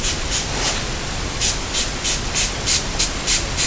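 Trigger spray bottle of water and castor oil squirted about a dozen times in quick succession, a short hiss with each pull, with a brief pause about a second in, misting a section of hair to dampen it.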